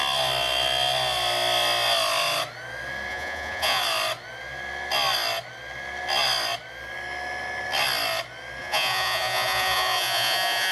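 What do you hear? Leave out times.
Buffalo Corp. ECSS electric chainsaw sharpener: its motor whines steadily while the grinding wheel is lowered onto the chain's cutters again and again. Each pass brings a harsh grinding noise and a dip in the motor's pitch, which recovers as the wheel lifts.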